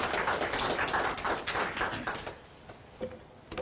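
Audience applause, a dense patter of many hands clapping, dying away about two and a half seconds in; a couple of faint knocks follow.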